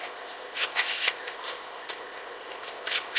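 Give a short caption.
Crochet hook working yarn in single crochet stitches: faint, scratchy rustles of yarn being hooked and pulled through, coming in short irregular bursts.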